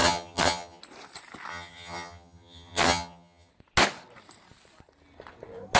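Five handgun shots fired during an IPSC practical shooting stage. Two come close together just after the start, then two about a second apart around the middle, and one more near the end.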